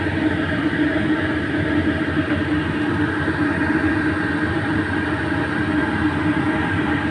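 Steady, even whirring rumble of a gas stove and kitchen running while papaya leaves and fish stir-fry in a nonstick pan.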